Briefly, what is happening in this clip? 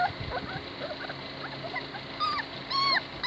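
26-day-old Kishu Inu puppies whimpering and whining: a string of short high-pitched cries, each rising and falling in pitch.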